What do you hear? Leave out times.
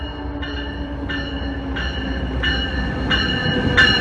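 Amtrak passenger train sounding its horn on approach.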